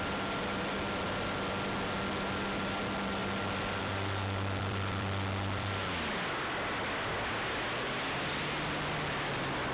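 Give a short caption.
Wilga plane's engine and propeller running in flight, heard as a loud steady drone.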